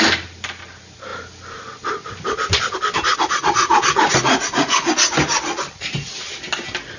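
Quick, breathy panting close to the microphone, with rubbing and rustling as the phone is jostled. It builds up about one and a half seconds in and fades out near the end.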